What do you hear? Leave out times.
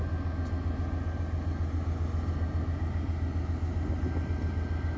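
Diesel-electric freight locomotive's engine running steadily at a standstill: a deep, even hum with a faint high whine over it.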